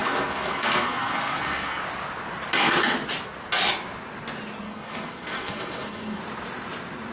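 Metal clanking and scraping at a coal forge as tongs and a steel workpiece are worked against the forge pan and coals, with a loud clatter about two and a half seconds in and a shorter one just after.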